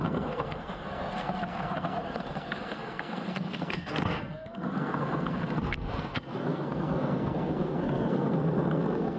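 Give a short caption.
Skateboard wheels rolling on smooth pavement, broken several times by the sharp clack of the tail popping and the board landing during tricks.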